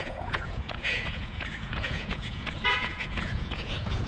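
Wind rumble and faint footfalls picked up by a chest-mounted camera during a run, with one short tooting tone, like a car horn, about three seconds in.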